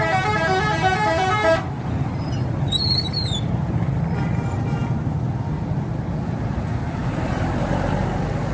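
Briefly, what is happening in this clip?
Bus telolet horns playing short stepping multi-note tunes.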